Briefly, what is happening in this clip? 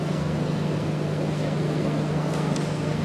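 Indoor venue ambience: a steady low hum under a continuous noisy background, with a few faint clicks.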